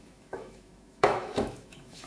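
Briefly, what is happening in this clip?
Stainless steel cookware clinking and knocking as cooked noodles are tipped from a metal mesh strainer into a steel pot and sauce is poured in from a pan.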